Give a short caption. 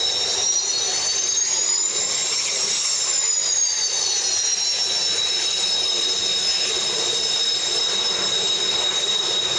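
Kawasaki T-4 jet trainer's twin turbofan engines running: a steady high-pitched whine over a rushing roar.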